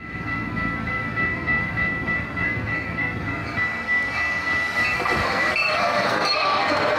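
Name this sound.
train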